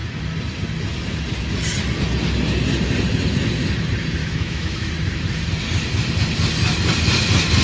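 Freight train of covered hopper cars rolling past close by: a steady rumble of steel wheels on the rails, growing louder toward the end.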